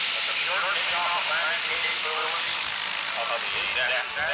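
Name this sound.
aircraft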